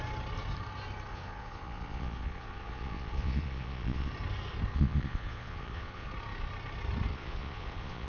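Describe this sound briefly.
Farm tractor's diesel engine running steadily as the tractor drives slowly across a field, with a faint wavering whine.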